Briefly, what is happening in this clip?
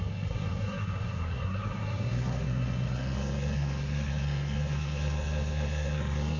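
Rock crawler's engine working under load.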